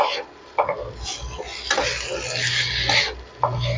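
Wooden spatula stirring and scraping radish, potato and eggplant in a nonstick kadai, with about five irregular taps against the pan. Under it the vegetables sizzle as the last of the water cooks off, the hiss growing near the end.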